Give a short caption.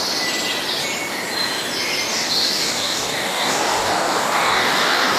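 Several songbirds singing and chirping over a steady outdoor background hiss.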